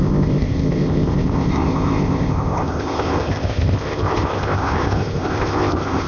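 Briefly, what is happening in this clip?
Mountain bike riding fast down dirt singletrack.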